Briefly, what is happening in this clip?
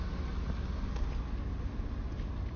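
Steady low drone of a car's engine with road noise, heard from inside the moving car.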